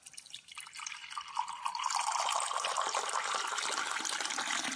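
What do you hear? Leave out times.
Water poured from a mug onto grated coconut in a glass bowl.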